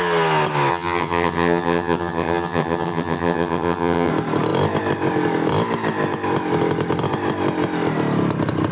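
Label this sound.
motorcycle engine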